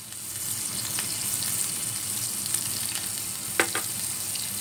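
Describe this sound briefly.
Fish fillets frying in oil with garlic, chili and black-bean chili sauce in a pan: a steady sizzle.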